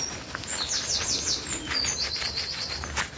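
A small songbird singing: short high chirps and two quick trills of rapidly repeated notes. A couple of light clicks near the end.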